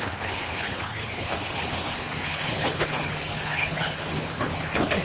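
Electric 4x4 short course RC trucks racing on a dirt track: a steady mix of motor whine and tyre noise, with a run of short knocks in the second half.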